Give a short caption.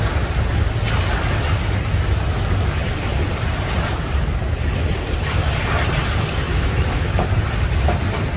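Lake waves washing up and breaking on a concrete boat ramp.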